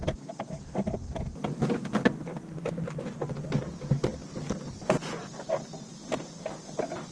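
Hand work on a light aircraft's aluminium engine cowling as it is refitted: many quick, irregular clicks and light taps of panels and fasteners being handled.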